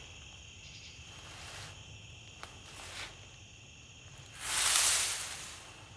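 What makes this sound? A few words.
forest ambience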